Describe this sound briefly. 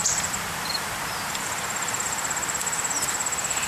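Outdoor summer ambience.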